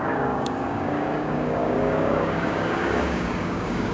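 A motor vehicle going by, its engine a steady hum that swells toward the middle and eases off near the end.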